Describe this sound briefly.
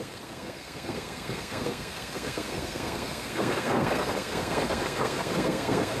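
Waterfall and rapids rushing.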